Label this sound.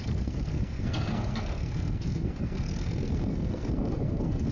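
tractor engine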